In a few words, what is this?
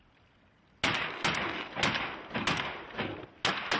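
shotgun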